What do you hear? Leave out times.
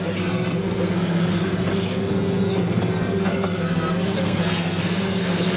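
Diesel engine of the Giken hydraulic power unit for an SA100 silent piler, running steadily at constant speed.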